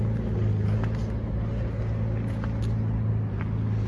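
Honda CB500X's parallel-twin engine idling steadily, a low even hum.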